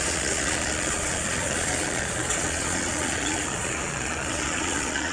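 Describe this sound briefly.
Diesel engines of a Mahindra 575 and a Swaraj 855 tractor running steadily under heavy load, hauling an overloaded log trolley stuck in mud.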